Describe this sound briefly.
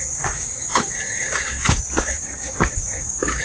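Steady high-pitched insect chorus from the surrounding woods.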